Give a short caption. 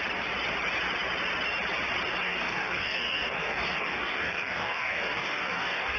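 Steady rushing outdoor hiss at a bald eagle nest.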